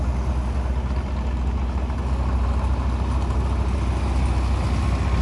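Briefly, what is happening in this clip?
Several antique farm tractor engines running at low speed as they drive past in a line, a steady low drone.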